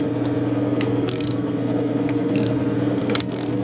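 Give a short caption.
Hand ratchet clicking in irregular strokes as a coil-spring compressor is wound down on a front strut spring, taking the tension off the strut. A steady low hum runs underneath.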